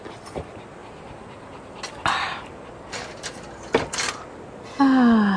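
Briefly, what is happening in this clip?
Clinks, knocks and scrapes of a wire grill grate being handled and lifted off a tabletop charcoal brazier.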